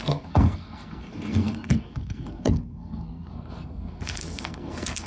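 Handling noise on a wooden desk: three sharp knocks of objects set down, the loudest about halfway through, then a short rustle near the end.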